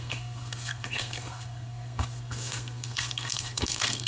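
Trading cards and a foil booster pack being handled by hand: scattered light clicks and rustles that get busier near the end as the pack is picked up, over a steady low hum.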